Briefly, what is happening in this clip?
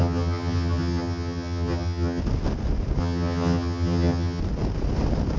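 Steady wind rush over the microphone of a motorcycle cruising at highway speed, with engine and road noise underneath.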